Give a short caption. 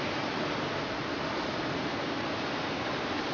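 Steady rushing noise of ocean surf breaking on rocks below, unbroken and even in level.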